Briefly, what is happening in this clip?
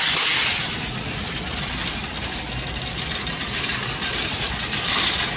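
Shopping cart rolling along a grocery store aisle: steady wheel rumble and rattle of the wire basket.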